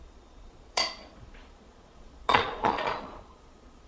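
A metal spoon clinking against a ceramic plate and a bowl: one sharp clink about a second in, then two louder clinks in quick succession just past halfway.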